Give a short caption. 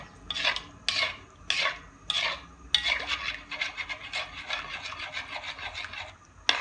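Spatula scraping and rubbing against the wok while fish is stirred in simmering chili sauce.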